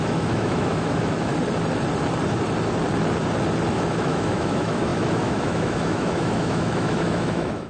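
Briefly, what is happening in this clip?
Motorcycle riding at steady road speed: a loud, even rush of wind over the microphone with the engine's steady drone underneath.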